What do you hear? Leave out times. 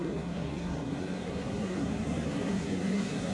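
Microlight trike's engine and propeller running steadily as it taxis on the ground.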